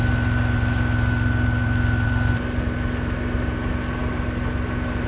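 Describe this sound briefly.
Smittybilt XRC electric winch running, with a steady whine.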